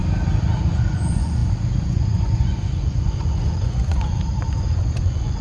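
Outdoor ambience: a steady low rumble under a faint, high, steady insect drone, with a few soft clicks about four seconds in.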